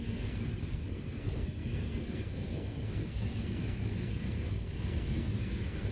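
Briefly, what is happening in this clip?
Freight train of tank cars rolling steadily past: a continuous loud rumble of steel wheels on the rails, with scattered clicks as the wheels cross the rail joints.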